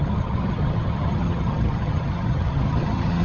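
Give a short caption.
Car road and wind noise while driving, fading as the car slows to a stop at a traffic light; while stopped there is a quieter low, steady engine hum.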